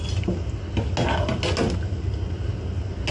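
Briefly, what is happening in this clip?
Slotted metal skimmer clinking against the rim of a cooking pot and a steel bowl as boiled chicken pieces are lifted out: about six light knocks.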